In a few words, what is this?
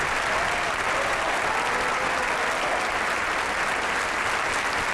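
applause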